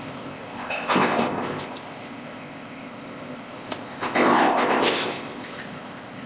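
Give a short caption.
Items being loaded into a stainless steel wire autoclave basket: scattered clinks and knocks of metal and glass, with a few longer noisy scrapes.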